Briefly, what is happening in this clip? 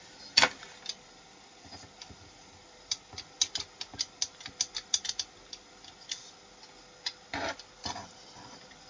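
Scattered light clicks and metal clinks as a diecast metal model plane and its small parts are handled and taken apart on a cutting mat.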